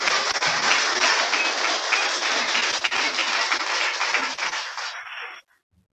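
Audience applauding, a dense patter of many hands clapping that fades out and stops near the end.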